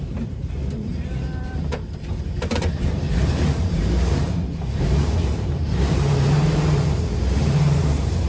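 WW2 DUKW amphibious truck's GMC straight-six engine running, growing louder about three seconds in. A couple of sharp clicks sound around two seconds in.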